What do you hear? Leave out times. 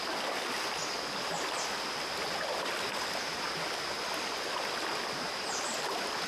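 Shallow rocky mountain stream flowing steadily.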